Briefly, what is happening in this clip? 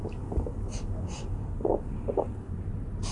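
Handling noise of fabric being worked by hand: fabric strips rustling and brushing, with a few soft clicks over a steady low rumble.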